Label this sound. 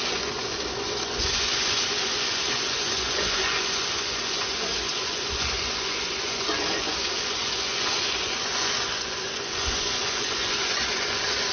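frying meat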